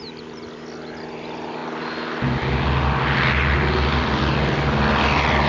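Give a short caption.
De Havilland Canada DHC-1 Chipmunk's Gipsy Major four-cylinder engine and propeller running at takeoff power.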